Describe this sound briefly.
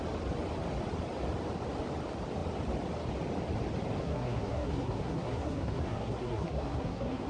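Waterfall's falling water: a steady, even rush, with one brief thump late on.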